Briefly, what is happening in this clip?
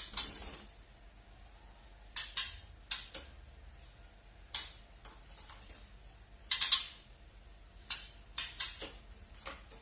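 Young speckled (trotol) white-rumped shama giving its 'tretekan' call.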